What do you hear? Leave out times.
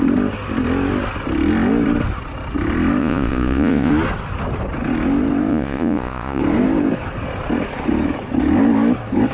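KTM 250 XC-W two-stroke dirt bike engine revving in short bursts as the throttle is opened and chopped again and again, typical of crawling through a rock garden at low speed.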